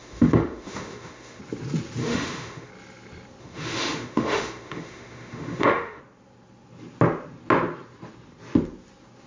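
A cardboard retail box being set down, tipped over and handled on a wooden coffee table: several sharp thumps, the loudest about half a second in, with cardboard sliding and rustling between them.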